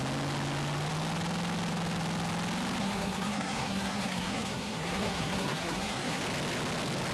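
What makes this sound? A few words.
drag car engine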